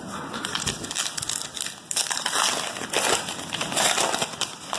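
Wrapper of a 2017 Topps Allen & Ginter trading-card pack crinkling in a run of irregular crackles as the pack is pulled from the box and worked open by hand.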